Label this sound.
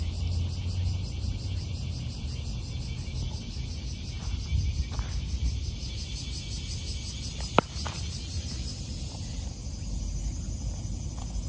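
insects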